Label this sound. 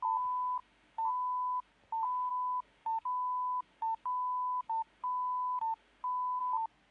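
pulse oximeter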